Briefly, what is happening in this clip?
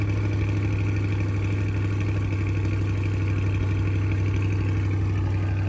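2023 Chevrolet Corvette C8's 6.2-litre LT2 V8 on its stock exhaust, cold-started.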